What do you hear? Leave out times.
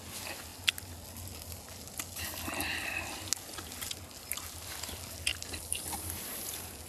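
A man eating charcoal-grilled clams close to the microphone: chewing and slurping.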